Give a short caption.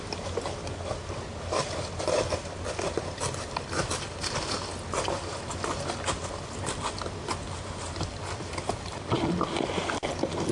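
A raccoon foraging close to the camera.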